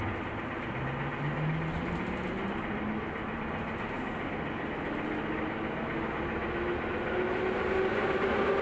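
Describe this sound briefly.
Vagonmash 81-series metro train accelerating away from a station, heard from inside the car: the whine of its traction motors rises steadily in pitch as it picks up speed, over a steady running rumble.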